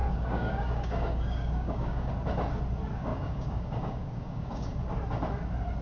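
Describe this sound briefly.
Electric local train on the Minobu Line running at speed, heard from inside the carriage by an open window: a steady rumble and rush of air with the wheels clattering on the rails.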